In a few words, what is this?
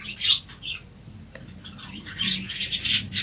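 budgerigar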